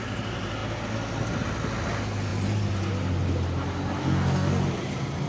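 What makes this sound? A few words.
vehicle engine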